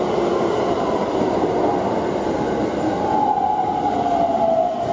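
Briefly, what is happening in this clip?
Keikyu electric trains running.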